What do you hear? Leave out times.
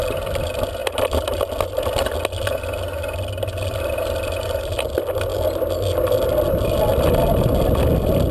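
Wind rushing over a bike-mounted camera's microphone and bicycle tyres rolling on the road.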